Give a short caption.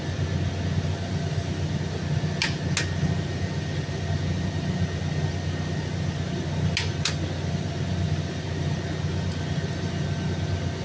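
Click-type torque wrench breaking over at its 100 ft-lb setting on the connecting rod cap bolts.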